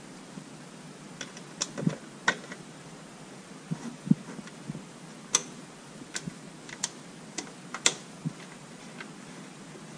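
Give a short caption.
Small screwdriver and screws clicking and tapping against the clear plastic panel of a Saeco Intelia espresso machine as screws are driven in by hand.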